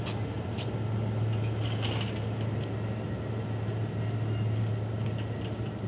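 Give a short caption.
Aeroexpress double-deck electric train passing and receding.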